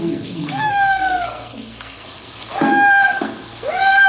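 A wet cat meowing while being bathed under a shower: two long, drawn-out meows, each rising then falling, one about a second in and one near the end.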